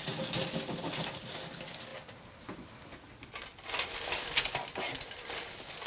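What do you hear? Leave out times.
Wooden spoon stirring granola in a stainless steel mixing bowl.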